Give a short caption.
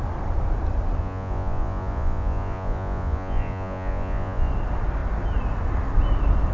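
Outdoor ambience: a steady low rumble.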